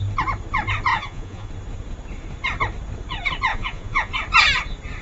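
Jackdaws calling: short, sharp calls that slide down in pitch, one at the very start, a quick run of several about half a second in, and another run from about two and a half seconds in, the loudest near the end.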